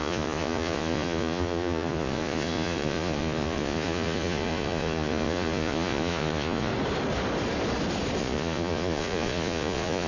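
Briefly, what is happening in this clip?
Freight cars rolling past close by: a steady, loud rumble and clatter of steel wheels on rail joints.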